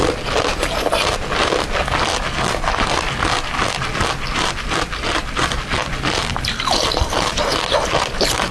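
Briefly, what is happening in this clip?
Close-miked chewing of a mouthful of blue jelly.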